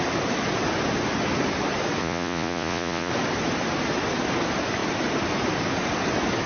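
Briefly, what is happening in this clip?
Waterfall: a steady, unbroken rush of falling water that holds at an even level.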